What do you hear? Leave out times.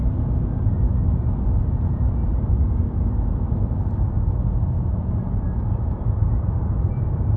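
Inside the cabin of a 2012 VW Tiguan 2.0 TDI four-cylinder turbodiesel at motorway speed in sixth gear: a steady drone of road and wind noise under the engine. The engine hum comes up as the car pulls from about 115 to 145 km/h.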